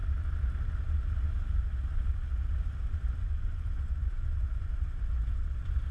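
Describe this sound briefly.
2009 Harley-Davidson Dyna Super Glide's Twin Cam 96 V-twin engine running steadily while cruising on the road, with a strong low rumble and an even level throughout.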